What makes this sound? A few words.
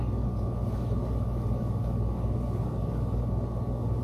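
room tone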